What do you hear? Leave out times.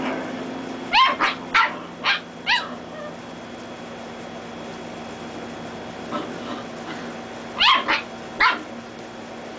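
Dachshund puppies yipping and barking while play-fighting: short, high-pitched yaps in scattered bursts of two to four.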